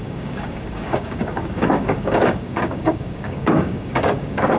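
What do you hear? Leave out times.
Kitchen counter clatter: irregular knocks and clicks of jars, crockery and food being picked up and set down.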